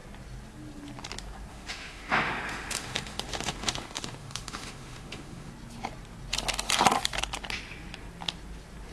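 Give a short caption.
Clear plastic zip bags and packaging crinkling irregularly as they are handled and pulled from a box.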